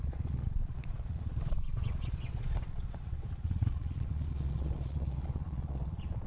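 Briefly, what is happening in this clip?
Dirt bike engine running at low revs on a rough trail, getting louder through the stretch.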